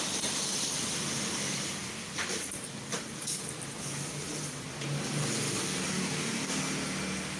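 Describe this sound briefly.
Steady motor-traffic noise with a low engine hum, over which garlic bulbs are handled: a few sharp clicks and rustles as the bulbs knock together and their papery skins are rubbed off.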